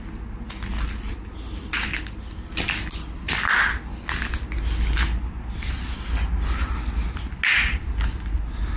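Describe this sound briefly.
Scattered crunches, knocks and clinks of debris, glass and metal junk being stepped on and shifted underfoot.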